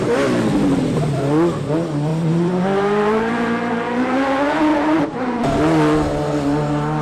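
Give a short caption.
Race car engine revving hard around a tight circuit, its pitch climbing under acceleration and falling sharply as the driver lifts and brakes for corners, over and over. The sound changes abruptly a few times as one pass gives way to another.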